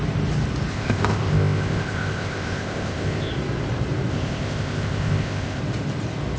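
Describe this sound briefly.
Steady low rumble of motor-vehicle traffic.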